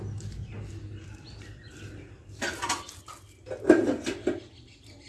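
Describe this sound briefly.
Wet mud being worked by bare hands, smoothed and pressed around the chimney hole of a clay stove.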